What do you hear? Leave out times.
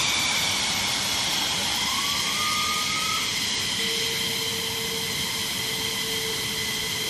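Jet engines of a parked F-15E Strike Eagle running on the flight line: a loud, steady, high-pitched turbine whine.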